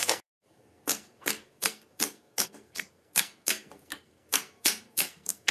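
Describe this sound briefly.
Hands squishing slime.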